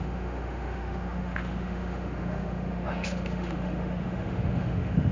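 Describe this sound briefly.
Engine of a loading machine running steadily under load as it pushes a steam locomotive along the track, with a few sharp metallic knocks along the way.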